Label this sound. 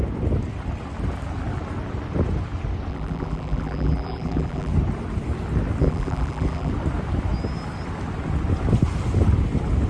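wind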